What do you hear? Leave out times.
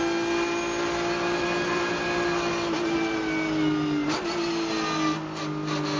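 Porsche 991.2 GT3 Cup race car's flat-six engine heard from inside the cockpit under hard running. Its pitch climbs and sags with speed.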